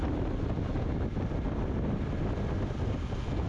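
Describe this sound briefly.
Wind rushing over the microphone while riding a BMW S1000XR motorcycle. Its inline-four engine runs underneath.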